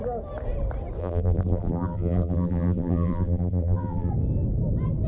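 Young girls' voices calling and cheering, high-pitched, the calls coming thicker from about halfway through, over a steady low rumble.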